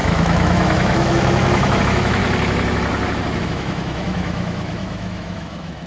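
1954 Porsche-Allgaier A133 tractor's three-cylinder air-cooled diesel engine running as the tractor drives past and away, loudest about half a second in and fading toward the end.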